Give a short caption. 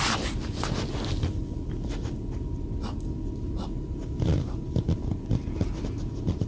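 Scattered rustles, light clicks and a few soft thumps.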